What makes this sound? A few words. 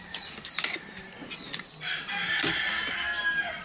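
rooster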